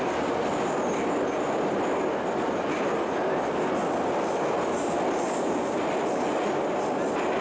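Kyiv metro train running through a tunnel, heard from inside the passenger carriage: a steady, loud noise of wheels on rails and the moving car.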